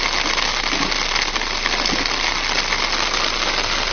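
Heavy rain falling as a steady, even hiss.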